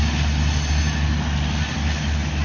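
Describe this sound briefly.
LHB passenger train with a rear generator power car moving away at low speed: a steady rumble of the coaches on the rails with a constant low hum.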